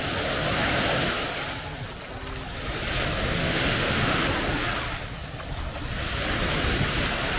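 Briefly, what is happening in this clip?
Small waves breaking and washing up on a sandy shore.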